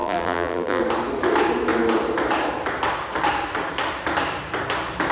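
Table-tennis rally: the ball clicking off the rackets, one of them faced with pimpled rubber, and bouncing on the table in a steady rhythm of about three to four hits a second.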